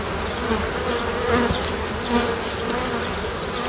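Honeybees of a Buckfast colony buzzing around the opened hive, a faint steady hum, with a couple of small ticks.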